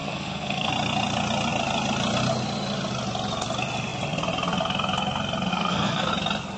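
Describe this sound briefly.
Nissan Big M pickup's engine running at low speed and revving now and then as it crawls over a rough trail.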